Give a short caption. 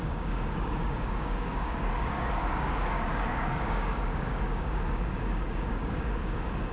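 Steady road and tyre noise of a car travelling at highway speed, with a heavy low rumble and a faint steady hum.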